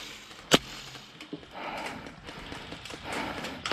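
Two sharp airsoft gun shots in the first second, about two-thirds of a second apart, followed by short bursts of rustling roughly every second and a half.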